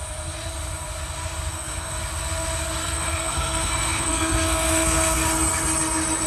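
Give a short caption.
A freight train rolling past with steady squealing tones from its wheels over the rumble of the cars.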